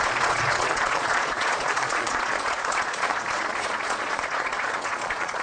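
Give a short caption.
A crowd applauding, a steady spell of many people clapping together.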